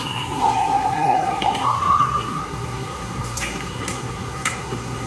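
A siren wailing faintly, its pitch falling slowly, then rising again and fading out about two and a half seconds in. A few light clicks of a utensil follow.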